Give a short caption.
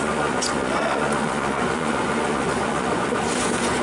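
Close-up chewing and mouth sounds of someone eating: soft wet clicks and smacks, with a couple of sharper clicks, over a steady low hum.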